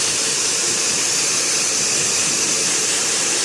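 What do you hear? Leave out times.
Dog dryer (forced-air blower) running steadily, blowing air over a horse's coat: a loud, even rush of air with a faint steady whine.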